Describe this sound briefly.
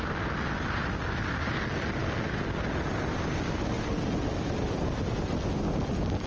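Heavy wind rush on the microphone over the Kawasaki Ninja ZX-10R's inline-four engine at highway speed. The engine note sits faint beneath the wind and rises slowly now and then.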